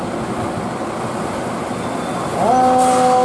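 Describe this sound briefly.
Fire engine (a 2017 Ferrara Igniter pumper) running as it pulls out, with a few short air hisses.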